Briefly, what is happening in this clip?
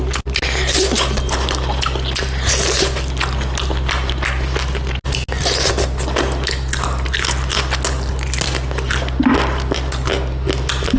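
A person eating close to the microphone: crunchy bites and chewing in irregular clusters, with quieter chewing between them.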